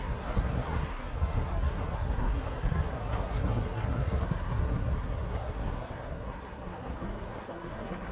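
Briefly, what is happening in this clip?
Strong gusting wind buffeting the microphone over the steady rush of waves and foaming water along a sailboat's hull in 30-plus-knot winds.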